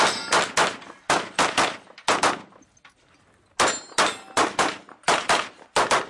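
Rapid handgun fire in a practical shooting stage: about seventeen shots, mostly in quick pairs, in two strings with a pause of about a second between them.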